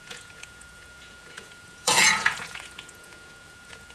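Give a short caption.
A serving utensil clinking and knocking against a bowl as creamy sauced pasta shells are scooped out onto a dehydrator sheet. There are a handful of short knocks.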